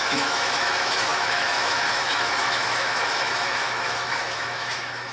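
Audience applauding, a steady patter that tapers off near the end.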